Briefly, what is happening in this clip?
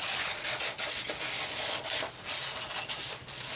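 Scissors cutting construction paper: a long run of short, irregular snips, with the paper rustling as it is handled.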